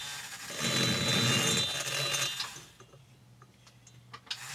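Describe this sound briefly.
Dental-lab right-angle handpiece, driven by a small electric motor, spinning a carbide burr inside a chainsaw cylinder's port and grinding the metal with a steady high whine and chattering.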